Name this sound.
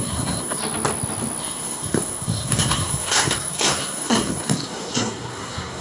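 hand truck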